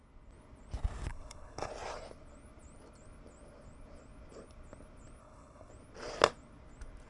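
Small handling noises as tweezers move tiny wooden kit parts on a cutting mat: two brief scrapes about a half and one and a half seconds in, a few light clicks, and a sharper scrape past the middle, the loudest sound.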